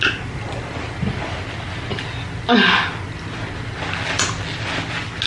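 A woman clears her throat once, briefly, about two and a half seconds in, with a few faint clicks before and after.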